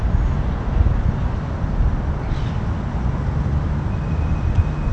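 Steady low outdoor rumble of distant road traffic and wind on the microphone, with a faint thin high tone coming in about four seconds in.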